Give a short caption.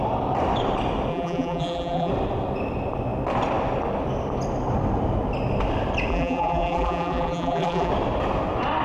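Indoor racket-sport doubles play: repeated sharp hits and many short, high squeaks of shoes on the court floor over a steady hall background.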